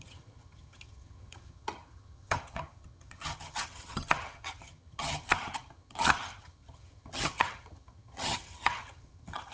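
Kitchen knife cutting peeled raw turnips into chunks on a plastic chopping board: the blade slicing through the firm root and knocking on the board in an irregular series of strokes.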